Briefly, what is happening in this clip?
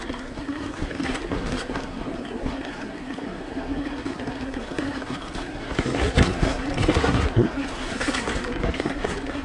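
Mountain bike ridden over a rough dirt trail: a steady hum with continual rattling and knocking as the bike goes over bumps.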